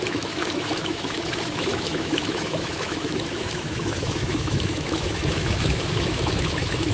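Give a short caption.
Water trickling and splashing as a kayak is paddled: drips and splashes off the paddle, with water lapping along the hull.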